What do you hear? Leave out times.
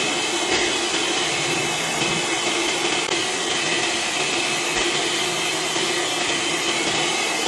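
Pet grooming stand dryer blowing steadily on low, a constant rush of air with a faint steady hum.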